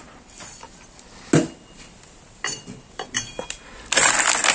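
Parts of a Bafang mid-drive kit being handled: the steel chainring gives a single sharp metallic clink about one and a half seconds in, followed by a few light knocks, then plastic packaging crinkles from about four seconds on.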